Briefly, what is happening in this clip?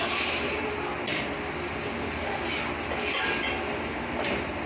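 A few short knocks and rustles from handling.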